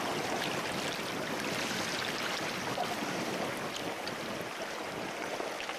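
Shallow river water rushing and splashing around an inflatable raft as it is hauled by hand through a riffle too shallow to float.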